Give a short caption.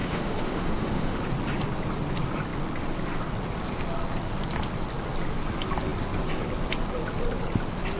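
Steady rush of running water, with scattered faint clicks.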